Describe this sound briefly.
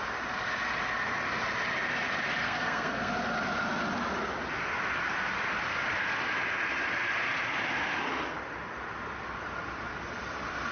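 Highway traffic noise as large intercity coaches and cars drive past at speed: a dense rush of tyres and engines.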